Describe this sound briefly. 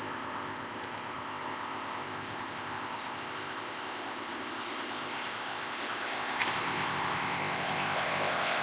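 Street traffic, with a city bus's engine running close by.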